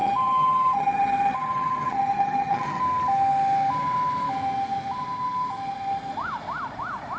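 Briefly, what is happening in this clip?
MAN TGM 13.280 fire engine's engine running.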